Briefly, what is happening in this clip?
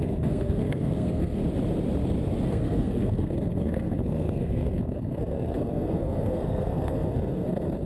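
Wind rushing over the microphone of a camera mounted on a hang glider in flight: a loud, steady low rumble of buffeting air.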